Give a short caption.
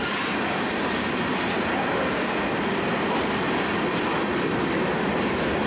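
Freight train's gondola and hopper cars rolling past close by: a steady rumble of steel wheels on the rails with a faint clickety-clack.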